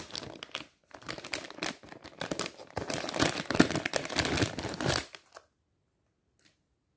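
Clear plastic packaging bag crinkling in the hands as it is opened and the cable is taken out. The crinkling goes on for about six seconds, with a short pause about a second in.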